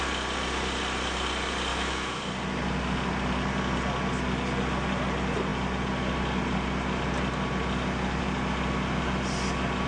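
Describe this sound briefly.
An engine running steadily as a constant drone.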